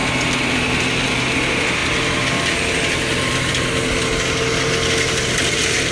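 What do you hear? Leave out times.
John Deere 8295R tractor's diesel engine running steadily while it pulls a KMC peanut inverter digging through dry, very hard soil.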